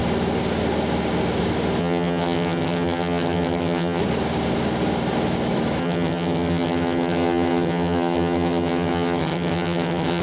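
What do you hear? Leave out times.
Cessna 150's four-cylinder Continental O-200 engine and propeller running steadily in cruise, heard from inside the cabin.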